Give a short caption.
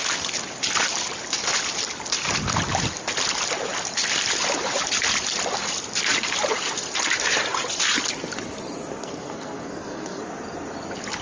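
Footsteps squelching and splashing across waterlogged grass and shallow floodwater at a walking pace.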